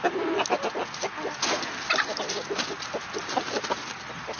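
Chickens, hens with a rooster among them, clucking, with a brief higher call about two seconds in and a louder burst of rustling near the end.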